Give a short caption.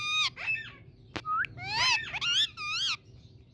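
Green Indian ringneck parrot talking in a high-pitched, squeaky voice, repeating mimicked phrases such as 'Mithu beta' in short bursts with brief pauses between, mixed with short rising whistles.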